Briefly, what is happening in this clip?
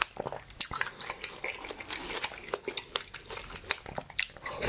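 Close-up mouth sounds of chewing and smacking soft strawberries and whipped cream, a dense run of wet clicks. A few louder sharp clicks from the metal fork on the tray.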